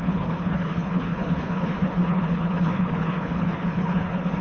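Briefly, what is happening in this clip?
Sapporo subway 8000-series rubber-tyred train running steadily, heard from inside the car: an even rumble of tyres and running gear with a low hum and a faint high whine.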